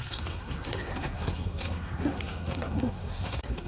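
A clay charcoal stove being lit with plastic and thin kindling: quiet rustling and a few small ticks, with faint chirps about two and three seconds in.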